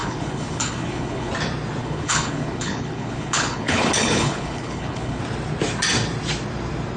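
Steel tire iron levering a tire bead over an alloy wheel rim on a tire changer: a string of sharp metallic clinks and knocks as the bar strikes the rim and the machine's mount head, the loudest about three and a half seconds in, over a steady low hum.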